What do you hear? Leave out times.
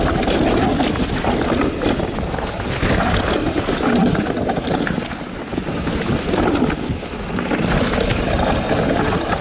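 Enduro mountain bike descending a rough, rocky trail: tyres crunching and the bike rattling over stones in a steady run of clicks and knocks, with wind rumbling on the microphone.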